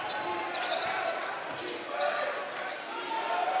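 Basketball game sound in a gym: a ball being dribbled on the hardwood court among the voices of the crowd and players.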